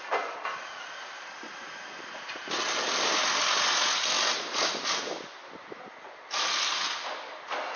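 City street traffic: a vehicle going by, with a loud hissing rush of noise that starts abruptly about two and a half seconds in, and a second shorter burst near the end.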